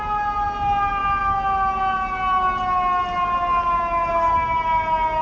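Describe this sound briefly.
Fire truck siren sounding one long tone whose pitch slides slowly and steadily downward, over the low rumble of street traffic.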